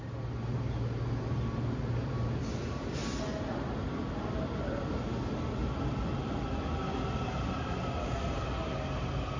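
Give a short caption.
Subway train running alongside a station platform.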